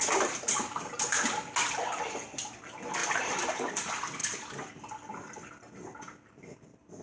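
A baby splashing with its hands in water in a stainless steel kitchen sink: irregular slaps and splashes, busy at first and tapering off over the last few seconds.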